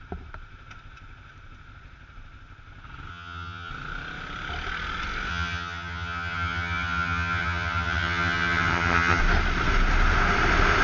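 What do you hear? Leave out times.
Ride noise from a Kawasaki Ninja 250 pulling away from a stop and gaining speed.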